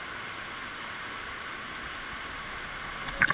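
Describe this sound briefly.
Swimming-pool water splashing and gurgling, heard with the microphone at and under the surface: a steady wash of noise.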